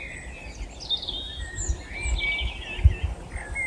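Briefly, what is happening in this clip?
Several songbirds singing at once.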